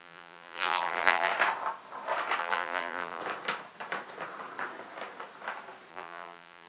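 A plastic ball rattling and rolling around the Catit Senses Circuit's plastic track as a cat bats at it with its paw. A quick run of clicks and knocks starts about half a second in, is busiest over the next few seconds, then thins out.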